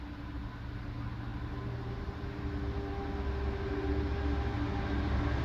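Class 66 diesel locomotive's two-stroke V12 engine running under power as it approaches hauling a container train, growing steadily louder.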